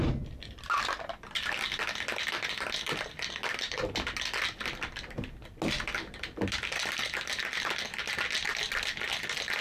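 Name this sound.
cocktail shaker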